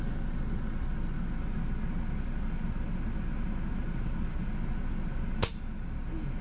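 A single sharp crack of a Crosman air rifle shot at a dove, about five and a half seconds in, over a steady low rumble.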